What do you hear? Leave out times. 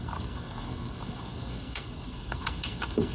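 Hands working the rear spark plug wires loose behind a minivan engine.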